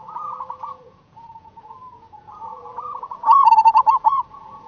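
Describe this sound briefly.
Zebra dove (perkutut) cooing.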